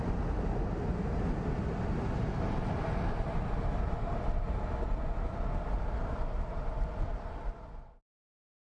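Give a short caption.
Steady road and engine noise inside the cab of a Dodge Power Wagon pickup truck cruising at highway speed.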